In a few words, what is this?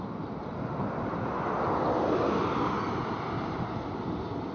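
traffic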